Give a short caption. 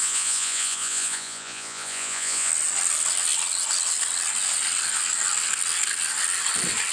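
HO-scale brass 4-8-4 model steam locomotive running along the track, its motor and gear train giving a steady grinding, ratcheting whir.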